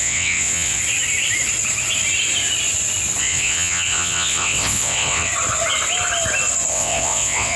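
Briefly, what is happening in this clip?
Many birds calling together in forest: a busy mix of short chirps, whistles and quick gliding notes, over a steady high-pitched drone.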